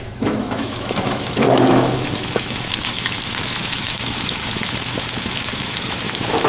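Breaded turtle meat and floured turtle eggs frying in hot oil in a 12-inch cast iron pan, a steady crackling sizzle. A brief clunk about one and a half seconds in is the loudest moment, and the sizzle grows busier after it.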